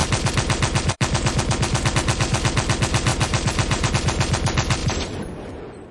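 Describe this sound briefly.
Belt-fed machine gun firing one long, evenly paced burst of rapid shots.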